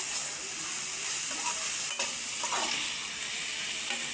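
Drumstick pieces, onion and tomato sizzling in hot oil in a pan as they are stirred, with a few scrapes of the stirring utensil against the pan.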